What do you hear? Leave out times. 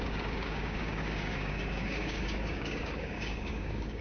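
Diesel engines of a JCB 3DX backhoe loader and a Massey Ferguson tractor running steadily.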